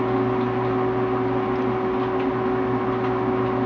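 Steady background hum with a few faint constant tones over light hiss, unchanging throughout, with no distinct events.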